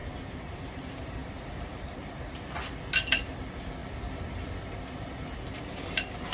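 A basting brush knocking against a glass bowl while glaze is brushed onto fish fillets: a few light clinks, a pair together midway and a small cluster near the end with one duller knock.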